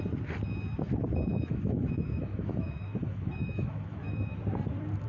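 A vehicle's reversing alarm beeping at an even pace, a little more than once a second, over a low rumbling noise. The beeping stops about four and a half seconds in.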